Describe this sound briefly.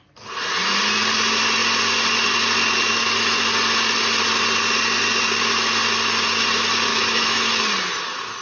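Oster countertop blender motor running, blending cilantro with beer, in three bursts.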